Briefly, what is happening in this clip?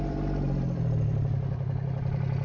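Escorts Ford tractor's old direct-injection diesel engine running, its speed dipping and rising several times.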